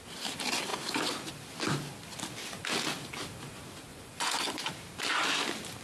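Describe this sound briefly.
Handling noise from trading cards and a foil booster pack being moved about.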